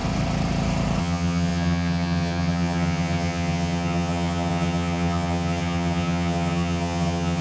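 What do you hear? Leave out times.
An engine running steadily at constant speed, a loud, unchanging drone.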